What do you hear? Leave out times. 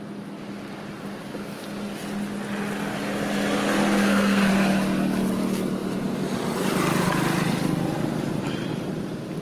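Motor vehicles passing on a road: engine hum and tyre noise swelling and fading.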